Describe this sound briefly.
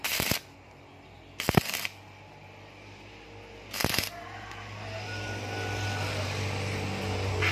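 Stick welder striking tack welds that join a steel wire shelf ring to square steel tube legs.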